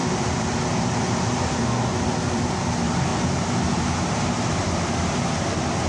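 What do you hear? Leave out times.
Rubber-tyred AZUR metro train running at speed through a tunnel, heard from inside the car: a loud, even rumble and rush of tyres and air with a faint steady hum underneath.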